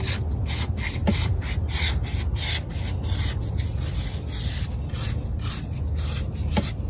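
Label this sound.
paintbrush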